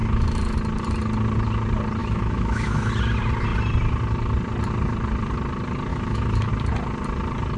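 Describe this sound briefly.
A steady low engine hum runs throughout. Several brief bursts of hiss come and go over it.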